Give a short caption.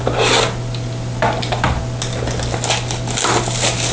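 Plastic wrapping on a trading card box being torn and crumpled by hand, in scattered crinkles and rips, over a steady low hum.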